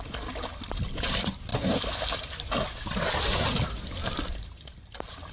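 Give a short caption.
An Asian elephant's trunk working in shallow pond water, sloshing, trickling and splashing in irregular bursts as she draws up water.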